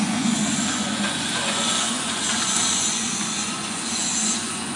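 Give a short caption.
Heavy diesel logging machines, a grapple skidder and a knuckleboom loader, running steadily, with a few sharp knocks.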